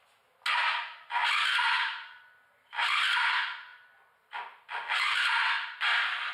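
Electric starter of a 2003 KTM 640 Adventure's single-cylinder engine cranking in about six short bursts of roughly a second each. The engine turns over poorly and does not fire.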